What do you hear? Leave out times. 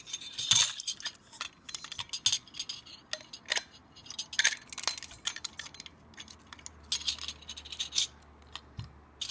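Hard-drive platter stack being taken apart by hand: irregular metallic clinks and clicks as the platter clamp, spacers and platters are lifted off the spindle and set down.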